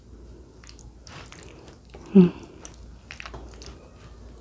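Wooden fork and spoon tossing saucy spaghetti on a plate, with soft wet squishes and light clicks. About halfway through there is one short hummed vocal sound.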